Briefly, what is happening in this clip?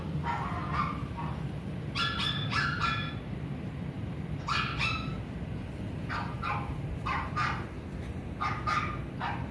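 Dog barking: short barks in quick runs of two to four, repeated throughout.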